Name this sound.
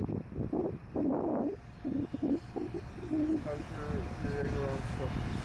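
model airplane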